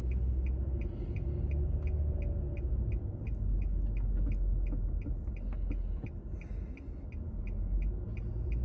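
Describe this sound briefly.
Low engine and road rumble heard from inside a car.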